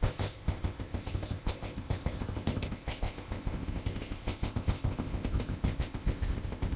倉前路, 羅東鎮信義里 - At the roadside
At the roadside, Trains traveling through, traffic sound, Birds